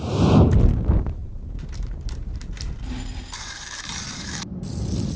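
Coffee beans pouring into a roaster with a heavy rush, then rattling and clicking as they tumble, then roasted beans being swept round a roaster's cooling tray by its stirring arms with a steady scraping hiss, in quick cuts. The sound stops near the end.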